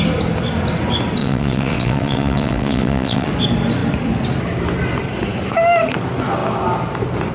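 A tabby cat gives one short meow about five and a half seconds in, followed by a softer call just after it.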